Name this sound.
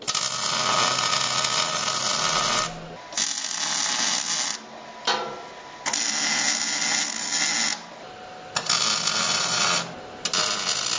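chop saw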